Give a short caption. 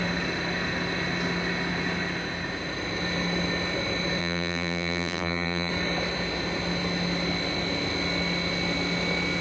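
Quadro Y-Jet in-tank mixer running steadily, a constant motor hum with a high whine over it, while it disperses the oil phase into the egg and water pre-mix.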